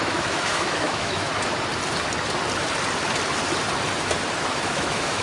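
Water rushing and splashing down the concrete alley of a cow shed in a steady flow: a flush-cleaning system washing the floor with water pumped from a settlement tank and released at the top of the shed.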